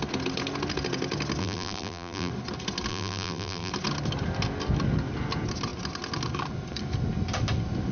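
Hand ratchet clicking in quick runs as the old turn-signal mounting bolt is backed out of the motorcycle's rear fender.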